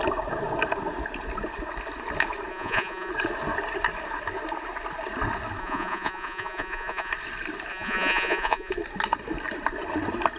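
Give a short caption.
Underwater pool noise heard from below the surface: swirling, bubbling water stirred by players' kicking fins and exhaled air, with many scattered sharp clicks and knocks throughout.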